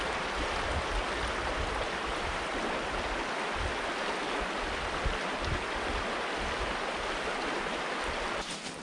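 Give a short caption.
Shallow rocky stream running over stones, a steady rush of water.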